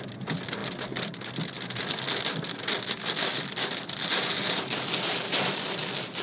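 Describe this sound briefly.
Heavy downburst rain with hail drumming densely and steadily on a car's roof and windscreen, heard from inside the cabin.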